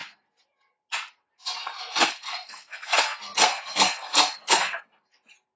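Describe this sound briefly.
Steel shelving parts knocking and clattering: a few separate knocks.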